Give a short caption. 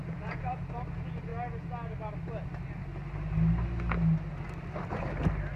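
Jeep Grand Cherokee engine revving in repeated surges under load as the lifted SUV crawls over rocks, rising and falling.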